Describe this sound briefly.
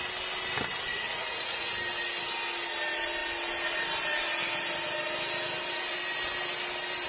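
Handheld electric paddle mixer stirring backing plaster in a plastic bucket.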